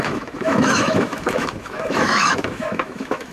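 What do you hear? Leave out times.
Pigs eating from a trough.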